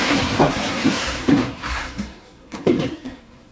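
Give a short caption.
Cardboard box and packing being torn and pulled apart.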